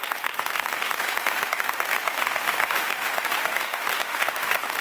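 An audience applauding: many hands clapping at once in a dense, steady patter.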